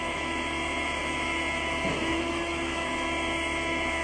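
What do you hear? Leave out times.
Truck-mounted mortar boom pump running.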